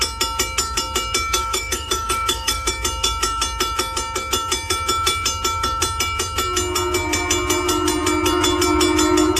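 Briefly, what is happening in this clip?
Diesel locomotives running light.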